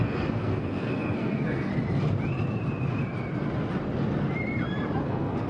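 Steel roller coaster train by Pax running along its tubular steel track: a loud, steady rumble, with high wails gliding up and down over it several times.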